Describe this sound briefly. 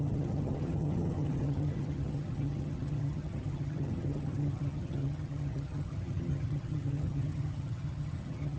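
Heavy rain falling steadily on grass and a paved road.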